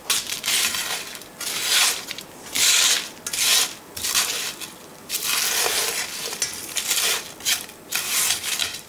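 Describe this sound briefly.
Metal tongs tossing roasted courgette slices, green beans and halloumi in a frying pan: irregular scrapes and clinks of the tongs against the pan.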